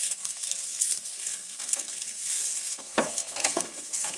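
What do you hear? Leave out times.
Several goats chewing and tearing long leaves of fresh green fodder grass: a continuous dense crackle of crunching and rustling leaves with many small snaps.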